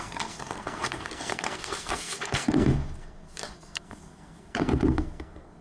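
Paper wrapping rustling and crinkling as it is peeled off a laptop, with a few dull knocks about two and a half and four and a half seconds in as the laptop is handled against its cardboard box.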